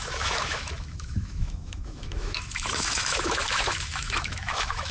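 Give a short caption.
Water sloshing and splashing against a fishing kayak while a hooked fish is played to the net.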